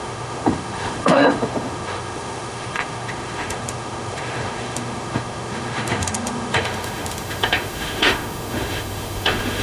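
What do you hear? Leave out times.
Metal clicks and knocks from removing a thread-on bicycle freewheel.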